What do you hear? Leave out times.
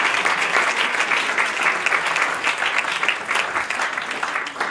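Audience applauding steadily.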